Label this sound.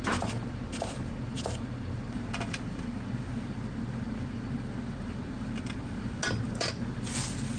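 kitchen knife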